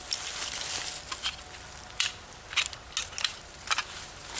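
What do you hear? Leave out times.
Fire-lighting at a pit.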